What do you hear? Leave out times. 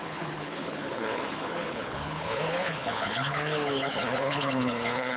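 World Rally Car engines (1.6-litre turbocharged four-cylinders) revving hard through snowy corners. First a Ford Fiesta WRC with revs climbing steadily.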